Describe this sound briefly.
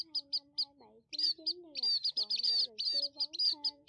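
Small munias calling.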